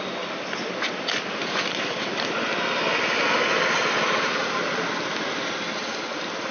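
A motorbike passing on the road, its noise swelling to a peak about halfway through and then slowly fading. A few sharp clicks come before it, between about one and two and a half seconds in.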